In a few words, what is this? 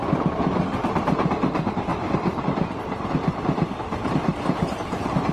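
passenger train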